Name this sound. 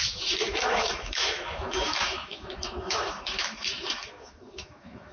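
paper bag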